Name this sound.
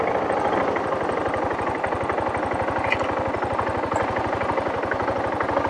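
motorcycle engine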